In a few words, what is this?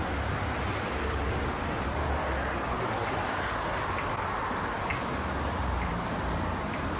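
road traffic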